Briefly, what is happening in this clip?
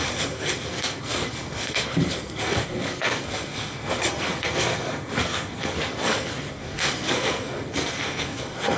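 Bubble wrap being trampled under Birkenstock sandals: the plastic crinkles and rustles.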